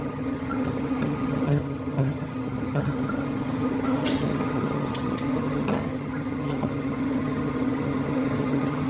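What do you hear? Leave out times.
Grizzly G0602 CNC lathe running at a steady pitch with coolant spraying, while the parting tool cuts off a piece of aluminium tube.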